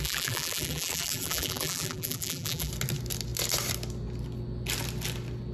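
Foil trading-card pack being torn open and crinkled by hand, a dense crackling for about four and a half seconds, then one short rustle near the end.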